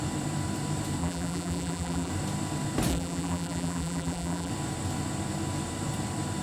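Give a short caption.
Hotpoint heat pump tumble dryer running, a steady mechanical hum with a few faint steady tones.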